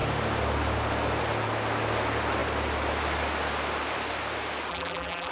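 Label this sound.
noise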